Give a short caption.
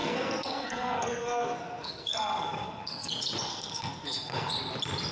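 Basketball being dribbled and bouncing on a hardwood gym floor during play, with the short high squeaks of players' shoes on the court.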